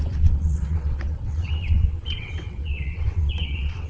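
Eastern grey squirrel barking: a run of about five short calls, each dropping in pitch, about half a second apart, starting some one and a half seconds in, over a steady low rumble.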